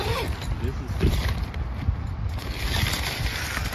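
Nylon coil zipper on a cabin tent's fabric door being pulled open by hand, a scratchy running zip.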